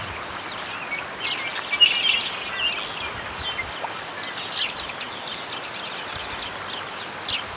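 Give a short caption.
Small birds chirping.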